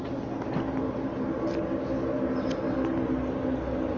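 A steady mechanical hum of a running machine, with a few faint clicks over it.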